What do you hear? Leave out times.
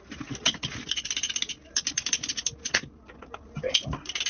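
Bursts of rattling, scraping handling noise from plastic water pipe and fittings being fitted into the wall.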